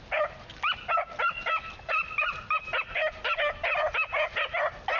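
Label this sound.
dog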